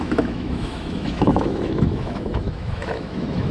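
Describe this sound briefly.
Wind buffeting the microphone over the low rumble of a boat, with scattered knocks and clatter on deck.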